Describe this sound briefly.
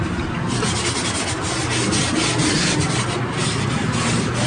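A cloth rag rubbed back and forth over a bare wooden board, wiping on wood stain, with a steady rasping swish.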